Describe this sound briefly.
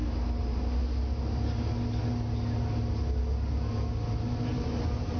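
Volvo B7TL double-decker bus under way, heard from the upper deck: a steady diesel rumble with whining tones that rise and fall with road speed.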